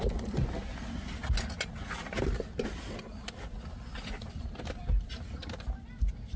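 Handling noises as objects are moved about and set down: about half a dozen dull thumps and knocks at uneven intervals, with light rustling in between.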